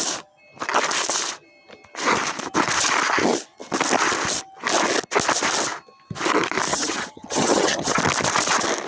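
Rustling and scraping against a phone's microphone as it is handled, in about seven bursts each roughly a second long with short gaps between.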